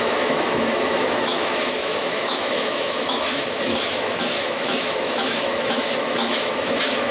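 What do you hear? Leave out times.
Chopped vegetables stir-fried in a wok over a high gas flame: steady sizzling.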